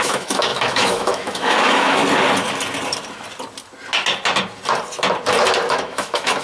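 Metal clinking and rattling of sliding barn door trolleys being fitted into the end of an overhead steel track and rolled along it, with repeated sharp clicks and two longer rolling, scraping stretches.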